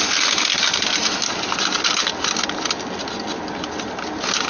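Paper fast-food wrapper crinkling and rustling as food is unwrapped by hand: dense crackling for the first two and a half seconds, then only scattered crinkles.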